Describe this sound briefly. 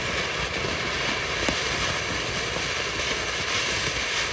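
A Jumping Jelly Beans consumer firework fountain burning.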